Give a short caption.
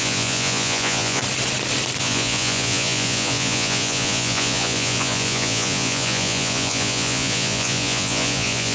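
Steady rain falling, with many scattered drops and drips tapping.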